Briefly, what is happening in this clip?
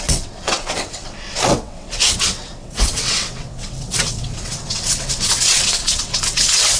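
A cardboard trading-card hobby box being opened by hand, its packs lifted out and a stack of cards handled: a run of cardboard rustles, scrapes and sharp taps.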